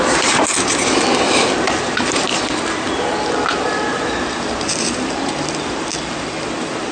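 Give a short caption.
Tools being handled at a soldering bench.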